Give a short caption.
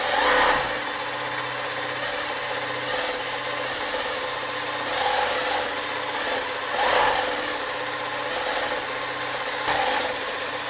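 Juki Miyabi J350QVP long-arm quilting machine stitching steadily as it is guided across a quilt on a frame, its motor and needle mechanism making a continuous hum.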